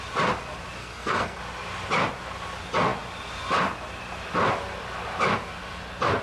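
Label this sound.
steam locomotive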